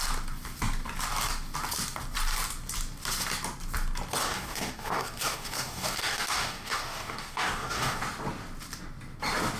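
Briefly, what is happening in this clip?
Upper Deck hockey card packs being torn open by hand, their wrappers crinkling and rustling in quick, irregular bursts as the cards are pulled out.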